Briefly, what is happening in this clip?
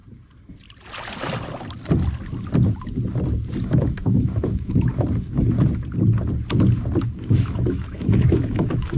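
Shallow water sloshing and splashing as someone moves through it.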